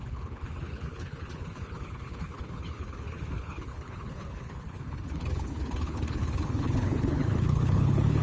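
Diesel tractor engines under heavy load, pulling against each other in a tractor tug-of-war. The engine sound grows much louder about five and a half seconds in and holds a loud, deep, steady drone to the end.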